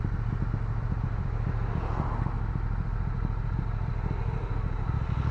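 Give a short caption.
Triumph Speed Twin's parallel-twin engine running steadily under way, heard from the bike.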